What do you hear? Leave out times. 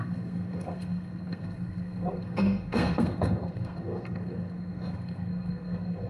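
Liquid poured from a carton into a cooking pan, over a steady low kitchen hum.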